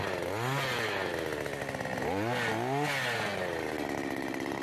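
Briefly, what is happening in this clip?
Small two-stroke petrol engine of an earth auger running, revved up and let back down to idle several times by the throttle.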